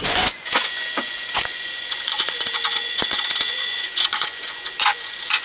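CNC router spindle running with a high warbling whine, cut off abruptly under half a second in. Then near silence with a few faint scattered clicks as hands clear wood chips around the bit.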